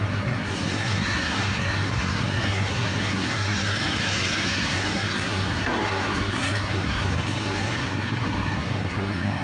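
A steady low mechanical hum with an even background noise, from a machine that cannot be identified, with a few faint soft rustles as raw turkey necks are lifted out of a plastic-wrapped foam tray.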